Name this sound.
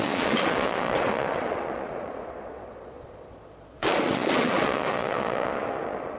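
rifle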